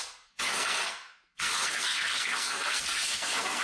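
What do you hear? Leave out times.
Air blower blowing sanding dust off a sanded oak box and out of its open grain, in five hissing blasts that start suddenly.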